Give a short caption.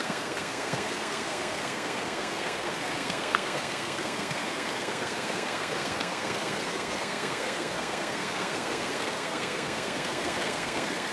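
Shallow river rushing steadily over stones, with a few short clicks now and then.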